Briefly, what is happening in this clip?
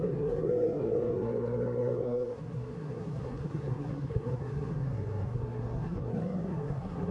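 Shelby GT500's V8 engine heard from inside the cabin on track, rising in pitch under throttle.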